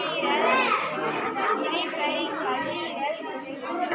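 Several children chattering at once, high voices talking over one another.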